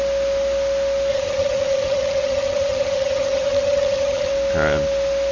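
Steady single beat tone, a little above 500 Hz, from a ham radio receiver's speaker: the unmodulated 20-meter carrier of a signal generator, tuned slightly off zero beat so it is heard as a constant whistle.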